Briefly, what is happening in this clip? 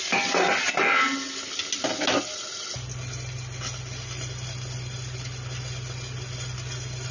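Eggplant cubes frying in oil in a metal kadhai with a steady sizzle, while a metal spatula scrapes and knocks against the pan now and then as the pieces are turned.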